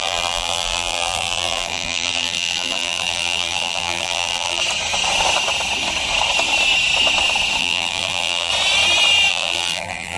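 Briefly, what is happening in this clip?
Toy missile-launcher truck being pushed by hand: its friction-motor gears rattle.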